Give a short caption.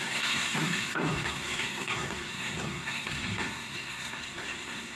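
Onions, green chillies and ground spices sizzling in mustard oil in a frying pan while being stirred with a wooden spatula: a steady hiss with a few scrapes and knocks of the spatula against the pan.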